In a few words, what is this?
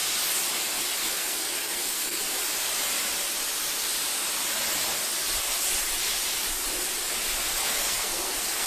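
water spray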